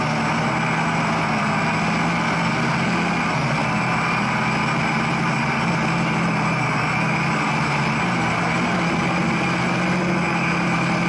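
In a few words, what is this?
drone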